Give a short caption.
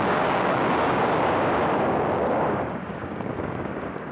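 BMW car engine pulling hard on snow, its note repeatedly climbing and dropping back as it goes up through the gears.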